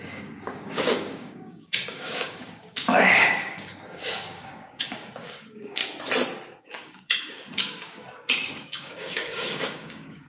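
Chewing of raw Hei-yai fruit pieces: a string of short, crisp crunching and smacking bites, unevenly spaced.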